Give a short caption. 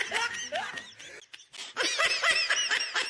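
High-pitched laughter, one quick "ha" after another.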